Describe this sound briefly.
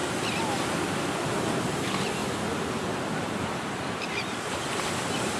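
Ocean surf washing steadily onto the beach, a constant rushing wash of small waves.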